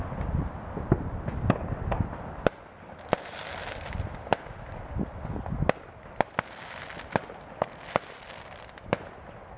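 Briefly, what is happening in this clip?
Fireworks going off: many sharp bangs and pops at irregular intervals, some in quick succession, over a continuous rumble of more distant explosions.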